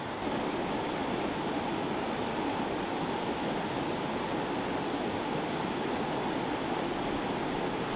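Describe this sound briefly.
River rapids rushing over boulders: a steady roar of water.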